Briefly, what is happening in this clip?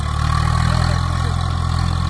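Diesel tractor engine running loud and steady, with a deep, even drone.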